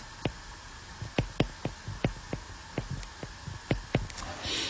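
Stylus tapping on a tablet touchscreen while hand-lettering a word: about a dozen light, irregular clicks, with a brief hiss near the end.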